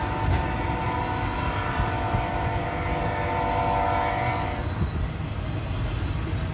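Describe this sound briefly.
Train horn sounding the grade-crossing pattern: two long blasts, one short and a final long one, over the steady low rumble of a passing train.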